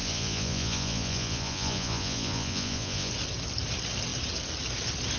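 Steady, even background hiss with no clear bird calls standing out.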